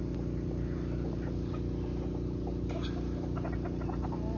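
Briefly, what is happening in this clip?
Asil–Sonatol gamecock giving faint, scattered clucks over a steady low hum.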